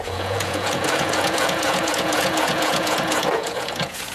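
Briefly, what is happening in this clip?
JUKI sewing machine stitching a box stitch through grosgrain webbing and silpoly tarp fabric. It runs in several short runs, stopping and starting as the stitch turns corners. Between runs the slick tarp fabric rustles as it is turned.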